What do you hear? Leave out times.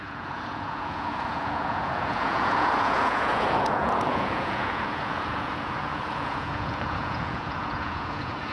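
Fendt tractor engine running steadily under load as it pulls a six-furrow reversible plough through the soil.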